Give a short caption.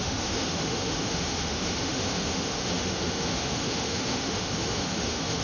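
Large waterfall: a loud, steady rush of falling water.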